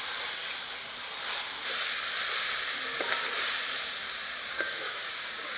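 Instant noodles and greens sizzling in a wok as they are stir-fried with a wooden spatula. The sizzle grows stronger about one and a half seconds in, with a few sharp taps or scrapes of the spatula against the pan.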